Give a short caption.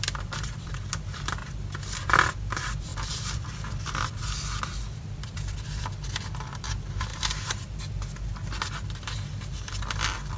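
A sheet of paper being folded and creased by hand into a paper airplane: irregular rustling, scraping and crinkling of the paper, with a few louder sharp snaps scattered through.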